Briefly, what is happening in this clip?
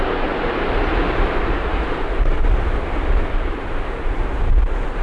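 Boeing 737-800's CFM56 jet engines running as the airliner decelerates on a wet runway after landing, a steady noisy rush.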